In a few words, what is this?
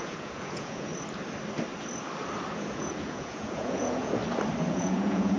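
trolling motor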